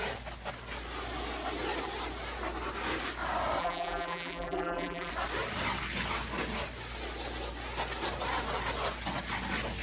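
Garden hose nozzle spraying a jet of water onto an inflatable vinyl pool slide, a steady hiss of spray splashing on the plastic, with a steady low rumble underneath.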